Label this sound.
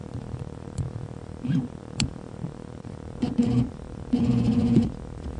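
sewing machine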